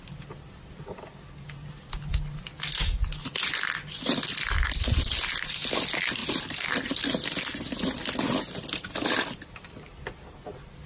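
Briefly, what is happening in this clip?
Dry soap shavings crushed and squeezed in the hands: a dense run of crisp crackling and crunching, in spells with a few short quiet pauses.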